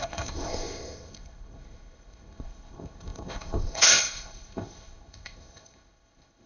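Toy gun fired once, about four seconds in: a single sharp bang, the loudest sound here. Before it come rustling and a few clicks as the toy is handled.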